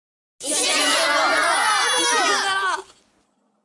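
Many children's voices shouting together at once, overlapping, starting about half a second in and cutting off sharply after about two and a half seconds.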